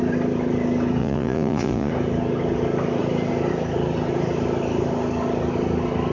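Steady motor hum holding one constant low tone, with a few faint knocks over it.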